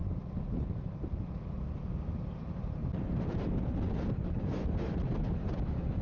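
Open-air truck driving, its engine and road noise a steady low rumble, with wind buffeting the microphone. The buffeting grows stronger and gustier about halfway through.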